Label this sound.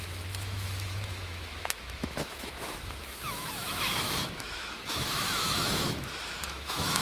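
campfire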